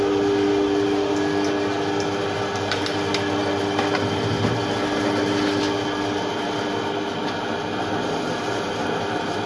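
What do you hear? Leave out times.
Pillar drill press running, its bit drilling into a metal tube clamped in the machine vise: a steady motor hum with the scrape of the cutting bit.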